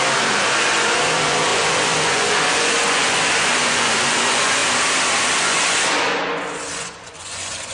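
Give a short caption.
Two-wheel-drive pulling truck's engine running flat out under load as it drags the sled down the track.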